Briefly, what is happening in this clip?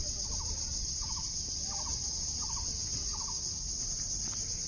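Steady, shrill chorus of insects droning without a break.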